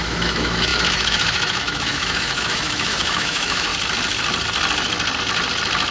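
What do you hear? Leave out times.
A 1/2 HP, 6-inch bench grinder driving a home-built belt sander attachment, its motor running with a steady hum.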